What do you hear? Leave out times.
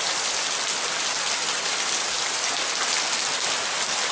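Steady rain: an even hiss made of countless small drop hits.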